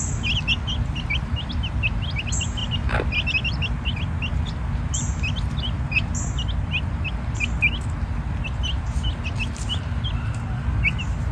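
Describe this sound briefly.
Brahma chicks peeping continually, many short high chirps overlapping one another, over a low steady rumble.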